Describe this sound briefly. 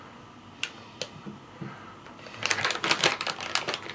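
Metal kitchen tongs clicking and tapping against a ceramic bowl in several short flurries of rapid clicks, with single taps between them, as pieces of pickled leek are set into the bowl.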